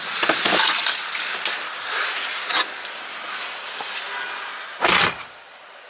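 Keys jangling and rustling, then one loud short thump about four and a half seconds in.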